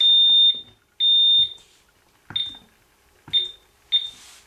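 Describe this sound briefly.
Honeywell 4110XM alarm keypad beeping.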